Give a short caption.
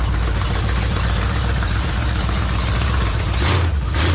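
Pickup truck engine running as the truck pulls away.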